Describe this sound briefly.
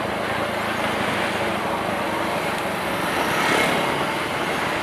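Street traffic noise: a steady hiss of tyres on wet pavement mixed with the engines of passing vehicles.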